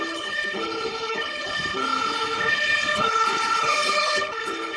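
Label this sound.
fire engine siren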